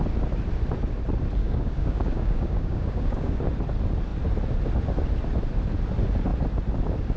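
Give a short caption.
Steady wind rumble on the microphone of a GoPro mounted on a moving car, a dense low noise that does not let up.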